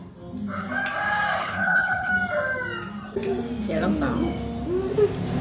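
A rooster crowing once in the background: one long call of about two seconds, held and then falling at the end. It is followed by softer, wavering calls.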